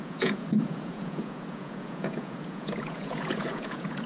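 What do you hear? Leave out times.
Kayak paddle strokes in the water, with splashing and dripping from the blade.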